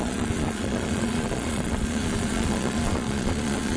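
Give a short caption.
Quad bike (ATV) engine running steadily at cruising speed, heard from the moving quad, with wind noise over the microphone.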